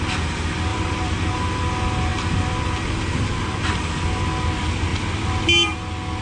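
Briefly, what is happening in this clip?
Truck-mounted concrete boom pump running steadily.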